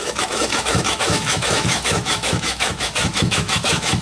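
Emery cloth strip wrapped around a copper pipe, sawed back and forth in quick, even strokes, several a second: the pipe surface around a hole being sanded clean so a brazing rod will adhere.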